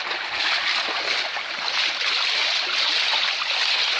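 Many fish thrashing at the surface inside a hauled-in drag net, making a dense, continuous splashing of churned water without a break.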